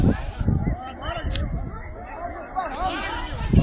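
Several voices chattering at once, bystanders talking at the edge of the pitch, with louder low surges at the start and again near the end.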